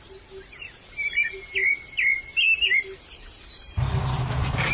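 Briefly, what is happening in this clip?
Small birds chirping in short runs of quick notes.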